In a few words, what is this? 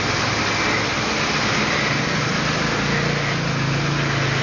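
robot vacuum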